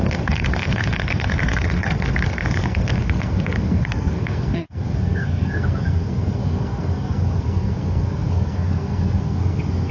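Gallery applause, many people clapping for a few seconds after a golf approach shot finishes close to the pin, thinning out and stopping. Then quiet outdoor course ambience with a few birds chirping.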